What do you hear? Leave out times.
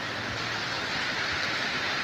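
Fast mountain river rushing over a stony bed: a steady, unbroken wash of water noise.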